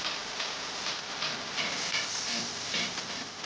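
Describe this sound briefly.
Car assembly-line machinery.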